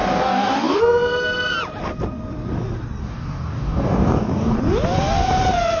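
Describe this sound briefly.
Onboard audio of an Astro X5 FPV drone's electric motors and propellers.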